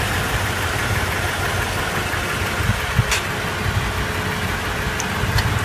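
Steady low rumble of a vehicle engine idling, with a couple of faint ticks.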